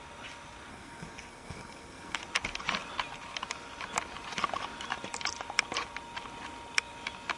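Irregular sharp clicks and crackles close to the microphone, starting about two seconds in and dying away near the end, over a faint steady hum.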